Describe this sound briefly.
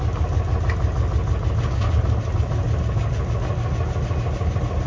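Beko AquaTech front-loading washing machine spinning its drum at high speed with a heavy hoodie inside: a loud, steady motor and drum rumble with a fast, even pulsing.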